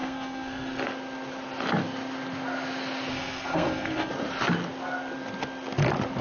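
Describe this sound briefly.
Steady electrical hum of a sewer inspection camera rig, with scattered knocks and clatters.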